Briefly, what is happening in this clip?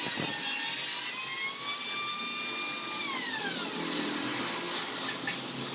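Angle grinder running with a high whine.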